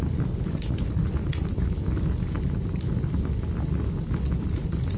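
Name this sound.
ambience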